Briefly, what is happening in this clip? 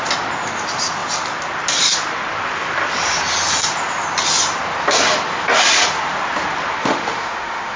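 Steady hum of workshop machinery, with a series of short scrapes and knocks of wood being handled as a wooden trestle is moved.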